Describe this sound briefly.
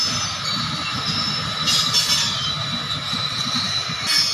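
Loaded goods train of BOXN HL open wagons hauled by two electric locomotives rolling past, with a steady rumble, wheels clicking over rail joints and squealing in places.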